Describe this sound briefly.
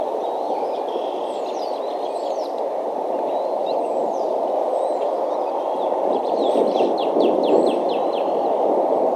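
Small songbirds singing several rapid trills of evenly repeated notes.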